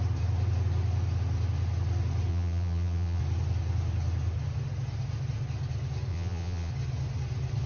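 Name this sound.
car engine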